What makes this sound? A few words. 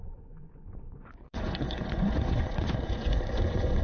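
water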